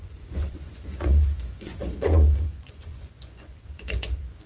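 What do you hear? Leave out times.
Irregular sharp clicks and light knocks of plastic parts being handled: wire connectors pulled off and pushed onto washing-machine water inlet valves, with dull handling bumps underneath.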